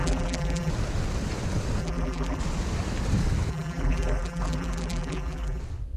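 Small mountain stream rushing and splashing over rocks, mixed with wind buffeting the microphone. The water sound cuts off abruptly about six seconds in, leaving only low wind rumble.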